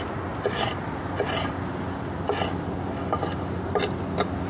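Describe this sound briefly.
Kitchen knife dicing a tomato on a wooden cutting board: faint, irregular taps of the blade against the board.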